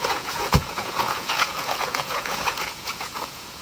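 Latex modelling balloon squeaking and rubbing in the hands as it is squeezed and twisted into a bubble, with one sharp knock just under a second in.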